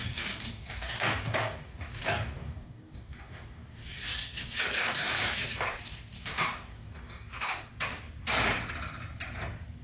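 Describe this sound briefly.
Metal clinks, knocks and rattles of water heater earthquake straps and their screws being handled and fastened around the tank.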